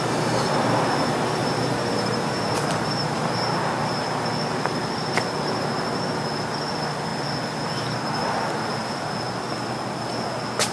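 Night insects trilling in one steady, high-pitched unbroken tone, with a couple of sharp clicks, the loudest about ten and a half seconds in.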